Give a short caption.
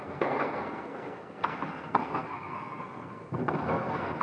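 Tennis rally.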